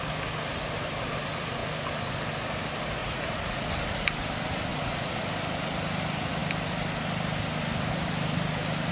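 Steady rushing of a shallow, rocky creek running over a riffle, with a single sharp click about four seconds in.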